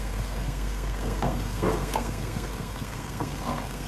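Breaded bread-and-chocolate patties deep-frying in hot oil, with a steady sizzle. A slotted spatula knocks and scrapes against the pan a few times near the middle as the patties are turned.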